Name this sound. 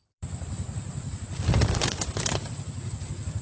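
bird wings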